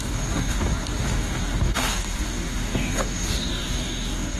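A few faint scattered clicks and scrapes of a plastic trim pry tool working at the plastic clip ring at the base of a Porsche Boxster 986's door pull handle. The clearest click is about two seconds in.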